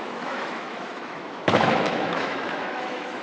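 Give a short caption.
Hockey skate blades scraping and carving on rink ice.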